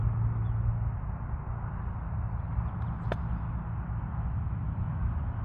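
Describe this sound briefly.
Steady outdoor background noise.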